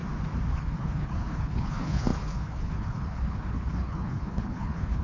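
Wind rumbling and buffeting on the microphone over a steady outdoor background.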